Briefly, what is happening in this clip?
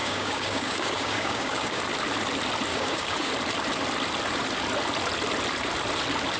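Small woodland creek trickling over a log step, faint and steady.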